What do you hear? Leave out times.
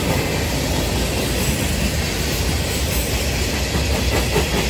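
Freight cars of a CSX manifest train rolling past, a steady low rumble of steel wheels on the rails with clickety-clack over the joints.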